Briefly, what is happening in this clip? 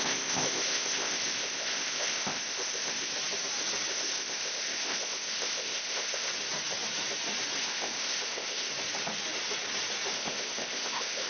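Narrow-gauge steam train running, heard from an open-sided carriage as a steady, even hiss with no clear beat.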